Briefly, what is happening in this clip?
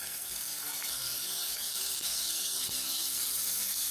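Parboiled cauliflower florets sizzling in hot oil in a kadai.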